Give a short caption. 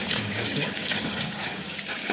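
Tap water running through a hose and splashing as a turtle is rinsed by hand.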